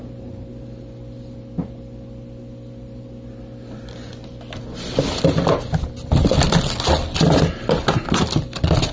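Plastic lure packaging crinkling and crackling as it is handled, starting about halfway through; before that only a couple of faint clicks over a low hum.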